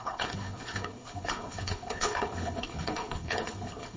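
Spatula stirring thick choux pastry dough in a stainless saucepan as an egg is beaten into it. The dough gives irregular wet scrapes and soft knocks against the pan, with a sharper knock about halfway through.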